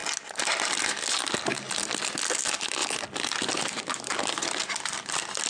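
Foil-lined trading-card booster pack crinkling as fingers tear it open: a dense, irregular run of crackles and small tearing sounds.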